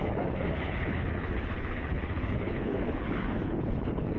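Wind buffeting the microphone on a moving motorcycle, with engine and road noise underneath. It cuts in suddenly at the very start and stays loud and steady.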